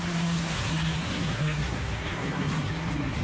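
A steady low mechanical hum with a rumble beneath it, like a motor or engine running.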